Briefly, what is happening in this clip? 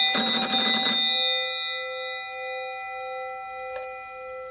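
Telephone-bell ringtone.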